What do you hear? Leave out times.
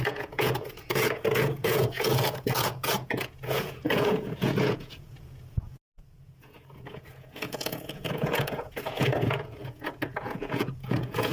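Close-up crunching of crispy freezer frost being chewed: rapid crackling in bursts.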